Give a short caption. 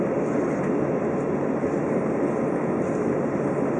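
Steady cabin noise of an Airbus A320 taxiing on the ground, the engines and rolling airframe blending into one even noise, with a few faint light clicks now and then.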